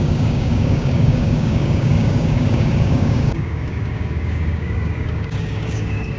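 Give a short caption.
John Deere combine running while harvesting corn and unloading into a grain cart: a loud, steady machinery rumble with engine hum.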